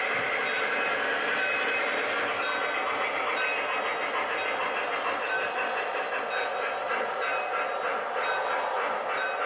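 O-scale model trains running: a steady mechanical running sound as a model Shay steam locomotive hauls log cars past a standing Soo Line GP9 diesel.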